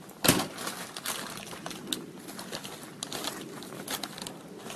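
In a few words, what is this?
door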